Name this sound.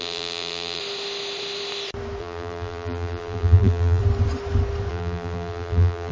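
welding arc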